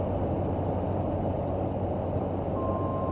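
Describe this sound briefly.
Steady cockpit drone of a Cessna 208 Caravan's turboprop engine and airflow heard inside the cabin on descent.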